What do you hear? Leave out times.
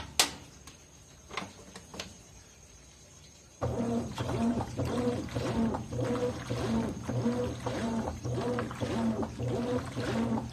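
A few faint clicks.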